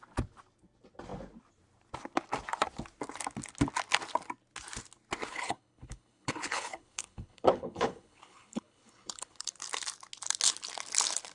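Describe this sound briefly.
Plastic shrink wrap and foil trading-card pack wrappers crinkling and tearing as a hockey card box is unwrapped and its packs ripped open, in irregular rustling bursts with scattered sharp clicks.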